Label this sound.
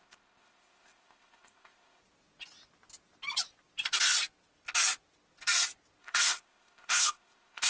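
hand tool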